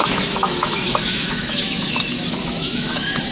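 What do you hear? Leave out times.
Charcoal lumps clinking and scraping as a wooden stick shoves them against a steel tumbler in an iron karahi.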